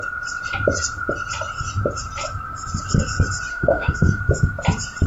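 Marker pen writing on a whiteboard: faint, irregular short strokes and taps as letters are drawn, over a faint steady high-pitched whine.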